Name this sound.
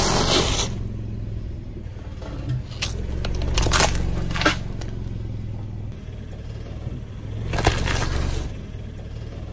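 car tyre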